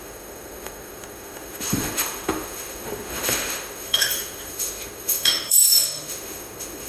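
Small metal air-line fittings being handled, with rustling and clinks; the two loudest are sharp, ringing metal clinks about four and six seconds in.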